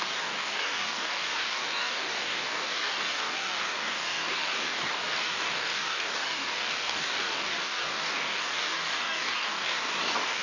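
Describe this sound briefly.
Heavy rain falling steadily.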